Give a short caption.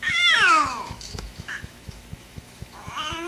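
Three-month-old baby cooing in high, squealy calls that glide up and down.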